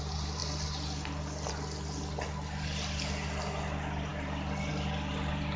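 Steady splashing of water pouring from a ship's overboard discharge outlet into the dock water, over a steady low machinery hum.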